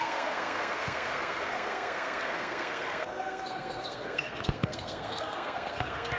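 Steady crowd noise in a basketball arena, with a few single thuds of a basketball bouncing on the hardwood court.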